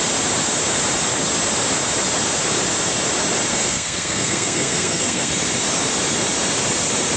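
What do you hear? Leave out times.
Glass-blowing lathe burner flame running with a steady loud hiss.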